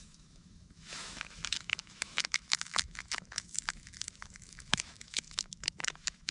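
Irregular crinkling and crackling, a quick string of sharp clicks of varying loudness lasting about five seconds, from something crinkly being handled.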